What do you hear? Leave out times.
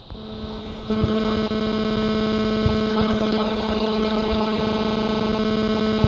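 Steady electrical hum on the recording.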